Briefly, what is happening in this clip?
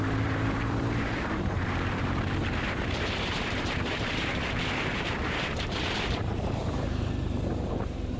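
Benelli Imperiale 400's single-cylinder engine running as the bike is ridden, heard from the rider's seat.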